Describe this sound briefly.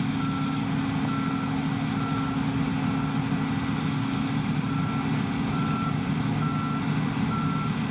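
New Holland combine harvester running steadily under load as it cuts barley, a constant engine and machinery drone.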